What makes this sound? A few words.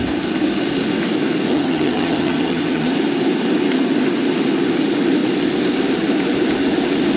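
camp stove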